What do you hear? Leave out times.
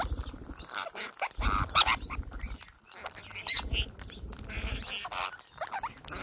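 Plum-headed parakeets pecking rice grains off a hard floor, their beaks tapping in rapid irregular clicks, with short chirping calls scattered throughout. Several stretches of low pulsing rumble come and go beneath.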